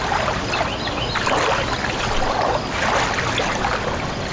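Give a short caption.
Water lapping and splashing softly around people floating on their backs in a river.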